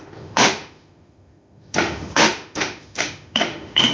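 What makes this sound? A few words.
mortar and pestle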